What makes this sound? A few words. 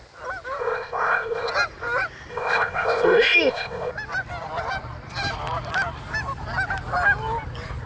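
goose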